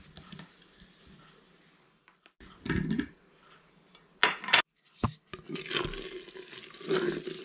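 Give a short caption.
A spatula stirring fermenting doburoku mash of rice, koji and liquid in a glass jar: continuous wet squelching and sloshing with frequent sharp knocks of the spatula against the glass.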